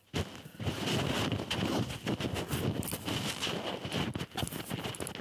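Close-up rustling, scratching and tapping of clip-on lapel microphones being handled and adjusted against shirt fabric, an irregular run of scrapes and knocks that dies down near the end.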